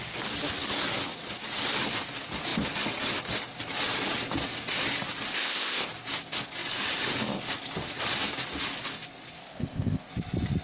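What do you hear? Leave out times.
Clear plastic bag crinkling and rustling as it is pulled and slid off a cardboard box, full of small crackles.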